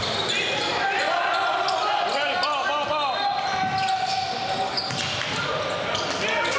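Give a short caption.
Basketball game sounds in a large echoing gym.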